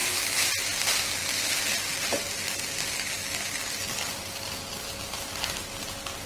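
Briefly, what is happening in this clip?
Rice stir-frying in a wok on high flame: a steady sizzle with the scrape of a spatula turning and tossing it, so the rice at the bottom roasts crisp.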